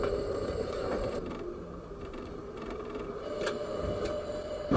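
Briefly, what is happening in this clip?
Tram running noise heard from the driver's cab.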